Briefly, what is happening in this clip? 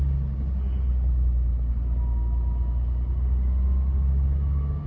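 Mercedes-Benz 280 SL's six-cylinder engine heard from inside the open car as it drives off, a steady low rumble.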